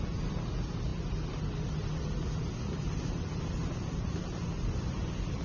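Wind buffeting the microphone over the steady running of a boat's engines and the churn of its wake.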